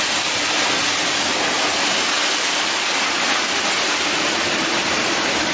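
Industrial bubble washing machine running: a steady rush of water from its spray nozzles and the air-bubbled tank churning.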